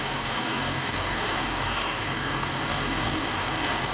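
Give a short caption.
Lapidary grinding machine running steadily, its electric motor and belt-driven wheels giving a constant hum, as an opal is ground on the wet wheel. A brighter hiss comes and goes several times over the hum.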